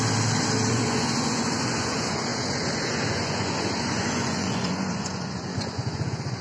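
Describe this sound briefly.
Road traffic: a heavy truck's engine running close by amid motorcycles and cars, with engine notes rising and falling as vehicles speed up and slow down.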